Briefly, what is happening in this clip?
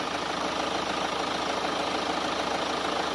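Ford Mondeo Mk5 engine idling steadily, heard from beneath the car on a lift. It is left running for the automatic transmission fluid level check.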